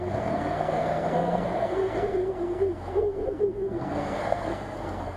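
Land Rover Discovery's engine running steadily under load as the truck churns through deep muddy water, with the wheels stirring and splashing the water.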